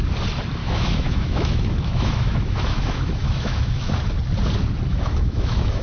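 Water rushing and splashing along the hull of a Laser Pico sailing dinghy under way, surging in a splash every half second or so as the bow meets small waves. Heavy wind rumble on the microphone underneath.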